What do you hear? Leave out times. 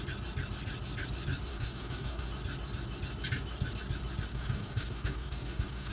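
A 154CM steel knife blade scraping back and forth on a 2000-grit Nubatama Ume whetstone: a steady rasping grind made of many quick strokes, with a few short pauses and a couple of sharp clicks. The blade is being ground to take out a chip left in the edge.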